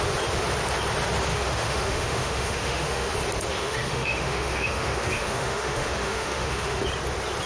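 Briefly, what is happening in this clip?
Steady outdoor ambience of an insect chorus.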